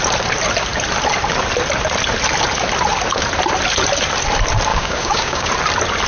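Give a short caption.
Shallow water trickling steadily, with small splashes and a few light knocks from hands rinsing a white plastic pipe in it.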